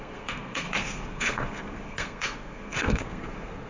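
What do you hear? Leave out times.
Irregular short crackling and rustling of a cloth waxing strip being pressed and rubbed down by hand over wax on an arm.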